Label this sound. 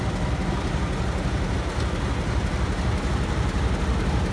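diesel locomotive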